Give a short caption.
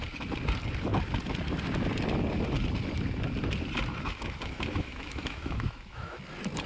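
Mountain bike riding down a dirt forest trail: tyres rolling over dirt and roots, with many short knocks and rattles from the bike over bumps, and wind buffeting the microphone.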